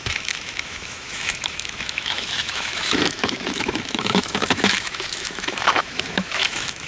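Leaves, stems and dry leaf litter rustling, snapping and crackling against a GoPro mounted on a box turtle's shell as the turtle pushes through forest undergrowth. The sharp crackles and snaps come thickest in the middle.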